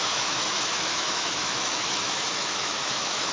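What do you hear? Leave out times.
Heavy rain pouring steadily onto a flooded road, a constant hiss of the downpour splashing into standing water.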